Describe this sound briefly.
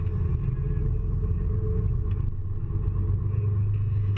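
Ford TW-25 tractor's turbocharged six-cylinder diesel engine running steadily under ploughing load, a loud low rumble.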